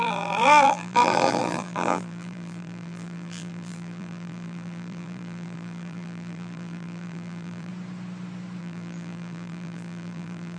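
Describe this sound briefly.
Keeshond whining in a temper tantrum.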